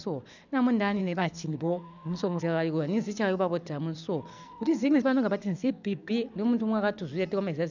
Sikalenge, Binga, Zimbabwe - We are basket weavers in Sikalenge...
Elina Muleya belongs to a group of basket weavers in Sikalenge Ward. Elina tells how the group was formed. She talks about the challenge of getting Ilala leaves for weaving. The palm tree doesn’t grow well in their area. The women have to walk far, in to the neighboring Ward, Simatelele, to find the leaves. Elina describes how the Ilala leaves are cut and prepared for the weaving and about some of the common patterns the women are weaving in to the baskets. It’s a knowledge that mainly the elder women are still having and cultivating. Achievements of the group include that the women are now owning live-stock, chickens and goats; their goal is to have a garden together at the Zambezi (Kariba Lake), grow tomato and vegetable and sell them. A challenge for the group of weavers is the small market in their area, even though they also sell a bit via the Binga Craft Centre.
20 July 2016, ~17:00